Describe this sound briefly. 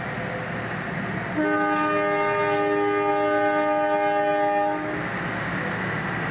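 Steady running noise of diesel-engined passenger trains standing at the platform.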